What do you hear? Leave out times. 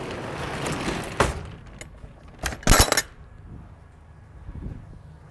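A delivery truck's metal pull-out walk ramp sliding in its track.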